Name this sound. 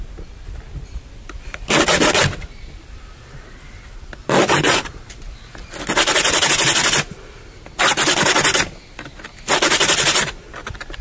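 sanding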